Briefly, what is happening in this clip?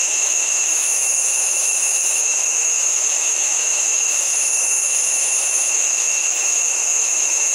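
Cricket chorus.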